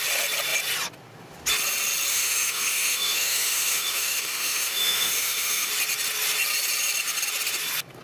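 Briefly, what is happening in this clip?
DeWalt angle grinder grinding down weld beads where a steel bar is welded onto an adjustable wrench, the disc running against the steel with a steady whine.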